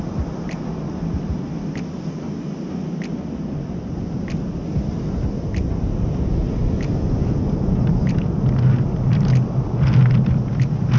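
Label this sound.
surf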